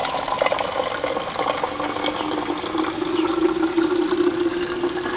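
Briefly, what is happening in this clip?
Water running from a rainwater tank's tap into a bottle, the pitch of the filling rising steadily as the bottle fills.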